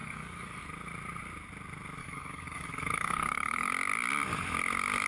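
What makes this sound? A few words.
dirt bike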